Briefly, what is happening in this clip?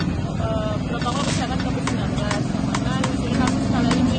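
Voices talking at a roadside over the steady low rumble of motor vehicle engines, with scattered short clicks.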